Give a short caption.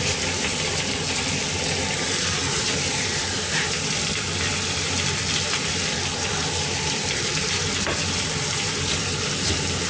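Steady sizzling of food frying in a pan, with a knife now and then knocking sharply on a cutting board as vegetables are chopped.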